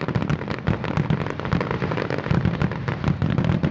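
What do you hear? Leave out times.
Aerial fireworks shells bursting in a finale barrage.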